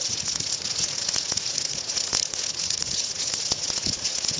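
Real evergreen Christmas wreath burning fiercely in an open fire, its needles crackling in a dense, steady hiss with many sharp pops.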